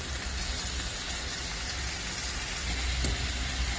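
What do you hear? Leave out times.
Chopped tomatoes and spices frying in hot oil in a steel kadai.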